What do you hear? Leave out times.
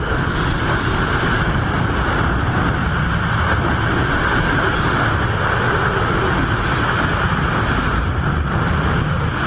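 Skydiving freefall wind rushing over the camera's microphone as a steady, loud noise.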